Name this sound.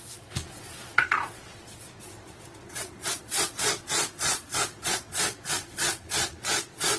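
aerosol spray can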